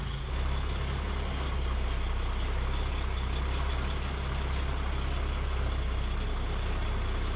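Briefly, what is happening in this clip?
Heavy truck's diesel engine running steadily at low revs while the lorry manoeuvres up to a loading dock.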